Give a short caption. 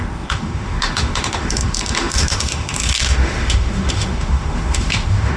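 Clear application tape being peeled slowly off vinyl decal lettering on a motorcycle wheel rim, giving a string of small, irregular crackles and clicks.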